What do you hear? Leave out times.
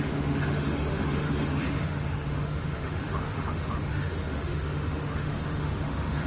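Cockpit noise of a Cessna Citation M2 twin-turbofan business jet in cruise flight: a steady low hum under an even rush of engine and airflow noise.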